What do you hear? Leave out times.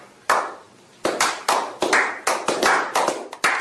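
A group of men clapping together in a slow clap.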